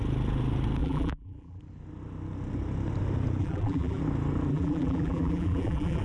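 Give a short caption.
ATV engine running while riding along a rough dirt trail, with heavy low rumble.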